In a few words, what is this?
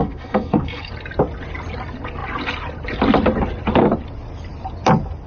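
water stirring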